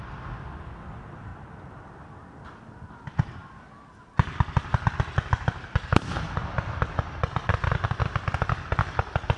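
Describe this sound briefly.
Fireworks exploding.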